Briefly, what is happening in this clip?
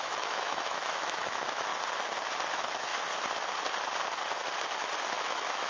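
Heavy rain pouring onto open water: a dense, steady patter of drops that never lets up.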